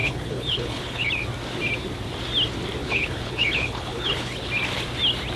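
A bird chirping over and over, about two short calls a second, over a steady low background hum.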